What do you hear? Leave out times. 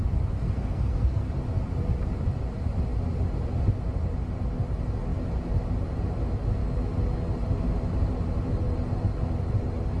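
Steady cabin noise of an ATR 72-500's turboprop engines and propellers heard in the cockpit: a deep, even rumble.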